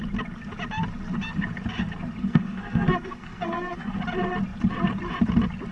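Water gurgling and splashing against the hull of a Buccaneer 18 sailboat under way, over a steady low rumble, with a few louder splashes near the end.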